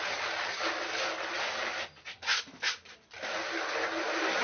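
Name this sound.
plaster float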